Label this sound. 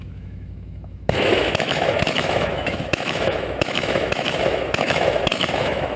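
shotgun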